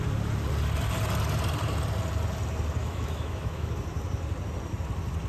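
Motorcycle and scooter engines running on a street, a low pulsing rumble that swells about half a second in and then slowly fades as the bikes ride by.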